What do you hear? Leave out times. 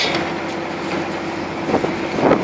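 A boat's engine running steadily, heard on the open deck with wind and water noise.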